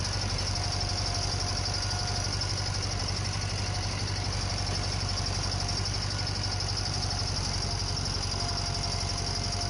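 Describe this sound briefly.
1964 David Brown tractor engine running steadily while the tractor pulls a harrow, heard from the driver's seat.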